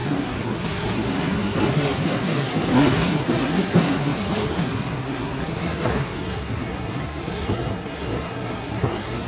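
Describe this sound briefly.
New York City subway car running at speed, heard from inside.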